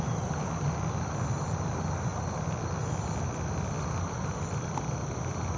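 Steady high-pitched chorus of insects in the pond-side vegetation, holding a constant level with slight shifts, over a low steady rumble.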